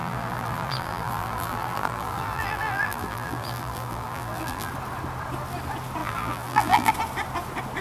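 A rooster squawking in alarm while being chased: a brief wavering call about two and a half seconds in, then a burst of short, loud squawks near the end, over a steady low hum.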